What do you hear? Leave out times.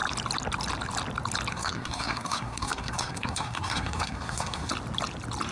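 A dog lapping water from the plastic trough of a portable one-touch water bottle.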